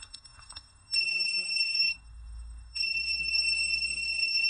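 Continuity buzzer of a CZDANG CZD 20D (TOOLTOP ET24D) desktop multimeter beeping as its probe tips are touched together. A steady high-pitched beep lasts about a second, then after a short break a second, longer beep carries on.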